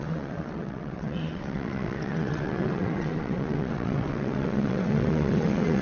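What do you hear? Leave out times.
Road traffic.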